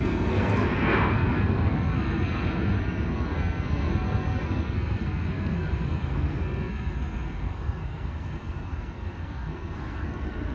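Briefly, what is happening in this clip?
Jet airliner engines at takeoff power: a steady rumble from a distant departing jet.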